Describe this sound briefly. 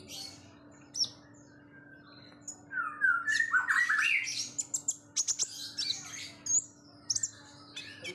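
Caged sunbird singing: rapid high-pitched twittering chirps and trills in quick phrases throughout.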